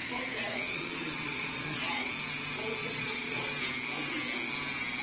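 Dremel rotary tool running at high speed with a sanding disc on a backing pad as it sands a block of wood: a steady high whine over a hiss, dipping briefly in pitch twice, about a half and two seconds in.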